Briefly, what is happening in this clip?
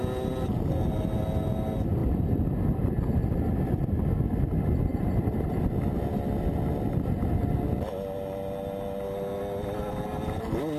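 Aprilia Pegaso 125's two-stroke single-cylinder Rotax 123 engine pulling the bike along. Its pitch climbs steadily within each gear and drops back at each of several gear changes. Heavy wind rush on the microphone runs underneath.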